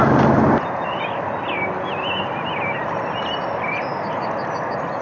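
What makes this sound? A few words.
bird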